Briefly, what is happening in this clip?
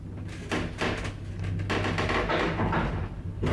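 A 1990 ZREMB passenger lift travelling in its shaft: a steady motor hum in the car, with repeated knocks and clattering as it passes landing doors.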